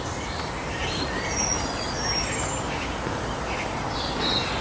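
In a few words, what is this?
birds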